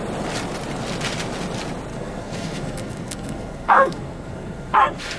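A dog barks twice, two short barks about a second apart, each dropping in pitch, near the end. Under it runs a steady rush of wind.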